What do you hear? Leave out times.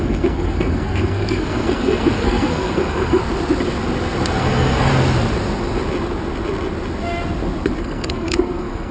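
Road traffic on a multi-lane street: a steady rumble of passing cars.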